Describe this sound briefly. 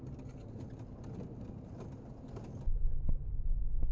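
Pickup truck rolling slowly along a gravel road: tyre and road noise with many small clicks and rattles.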